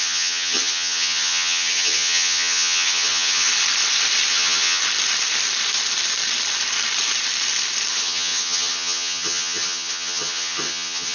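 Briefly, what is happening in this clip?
Bell peppers and tomato sauce sizzling steadily in a non-stick frying pan while a wooden spatula stirs them.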